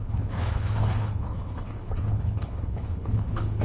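Two people eating rice by hand from steel plates: chewing and soft mouth sounds, with scattered light clicks and rustles as fingers work the food. A steady low hum runs underneath.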